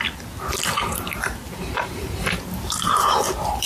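A meringue cookie being bitten and chewed: a run of separate dry, sharp crunches.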